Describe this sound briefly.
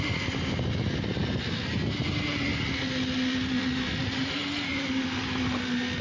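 Engine of a lift concrete mixer machine running steadily, its pitch wavering slightly.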